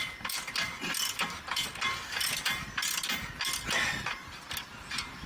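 Craftsman socket ratchet clicking in irregular runs as it is worked back and forth on a tight bolt in a steel hitch swing arm. The clicks thin out near the end, as the bolt seems to have stopped going down.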